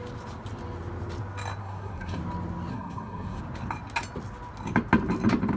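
Steel spare wheel being lifted and fitted onto a car's wheel hub studs: metallic clinks and scrapes, with a few louder clunks near the end as the rim goes onto the hub.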